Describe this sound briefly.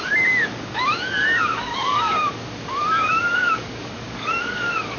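Newborn kittens, two to three days old, mewing with short, high, arching cries.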